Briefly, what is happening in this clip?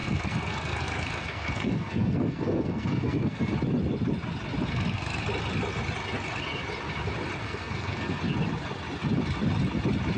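Swaraj tractor diesel engines running hard under load. The low engine note swells and eases several times, over a faint steady higher whine.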